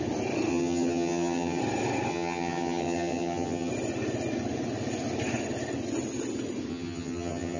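Motorcycle and scooter engines running along with road and traffic noise, heard from a moving vehicle as a steady rush.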